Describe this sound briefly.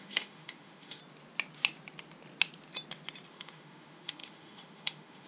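Irregular light clicks and clinks from the plates of a motorcycle tail tidy bracket being handled and fitted together while a rubber bung is pushed through their holes.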